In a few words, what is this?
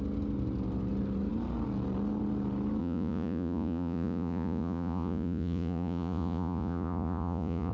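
ATV engine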